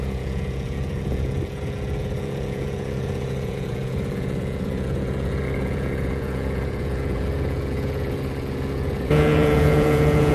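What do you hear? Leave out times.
1982 Evinrude 15 hp two-cylinder two-stroke outboard motor running steadily at low speed, pushing an inflatable dinghy.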